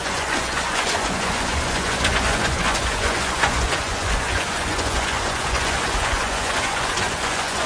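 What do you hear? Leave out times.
Steady rain falling, an even hiss with scattered close drop hits.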